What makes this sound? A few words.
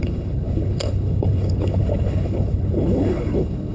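tackle box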